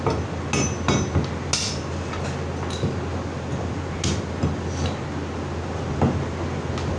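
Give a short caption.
Meat cleaver chopping mutton on a wooden log chopping block.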